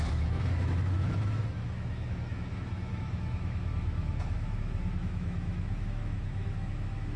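Ford F-250 Super Duty pickup's engine idling as the truck creeps forward into the shop bay, a steady low drone that drops somewhat in level about two seconds in.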